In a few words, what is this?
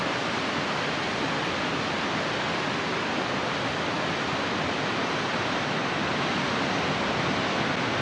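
rushing water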